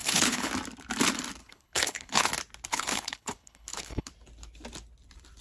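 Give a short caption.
Paper and plastic packaging crinkling and rustling as a wastebasket is rummaged through for a scrap of plastic.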